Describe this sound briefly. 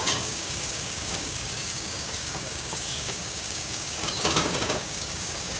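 Ingredients frying in a wok over a gas burner: a steady sizzle and burner hiss.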